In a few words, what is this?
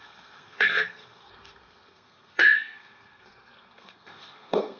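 metal utensils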